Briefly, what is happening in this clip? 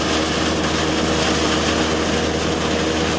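Single-cylinder diesel engine running steadily under load, driving a peanut stripping machine.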